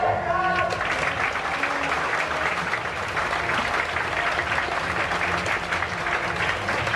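Large crowd of baseball fans in a stadium applauding steadily, a dense patter of many hands. A brief pitched crowd chant cuts off about half a second in, as the clapping takes over.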